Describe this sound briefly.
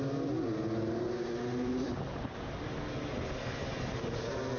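Racing motorcycle engines revving hard, heard close up from onboard one bike in a pack. The pitch climbs and drops in repeated sweeps as the bikes accelerate and shift, with several engines overlapping.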